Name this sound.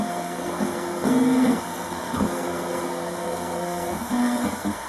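3D printer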